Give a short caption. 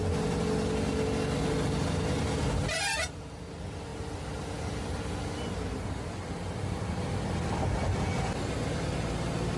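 Bus horns honking repeatedly in long held blasts over the steady running of the bus engine and road noise, heard from inside the driver's cab at speed.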